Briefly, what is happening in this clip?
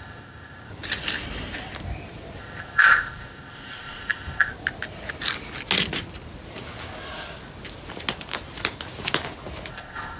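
Hands handling small wiring parts and their packaging: rustling and crinkling with scattered sharp clicks.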